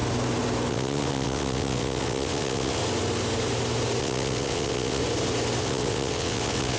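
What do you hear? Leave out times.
Light propeller aircraft's engine droning steadily in cruise flight, heard from inside the cockpit with airflow noise over it.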